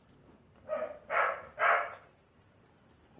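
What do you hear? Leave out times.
A dog barking, agitated: short barks in groups of two or three, about six in all.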